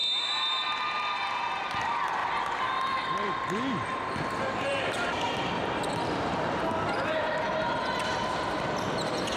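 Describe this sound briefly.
Basketball being dribbled and bounced on a hardwood gym floor during play, with players' voices calling out across an echoing hall.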